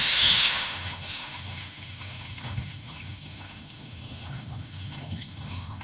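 Water poured from a plastic jug into a hot wok of fried chicken pieces: a loud sizzling hiss as the water hits the hot pan, peaking about half a second in and dying away over the next second. A steadier, quieter pouring trickle into the liquid follows.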